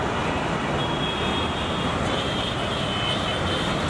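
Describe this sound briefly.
Diesel-hauled passenger train running along the track amid steady road traffic noise.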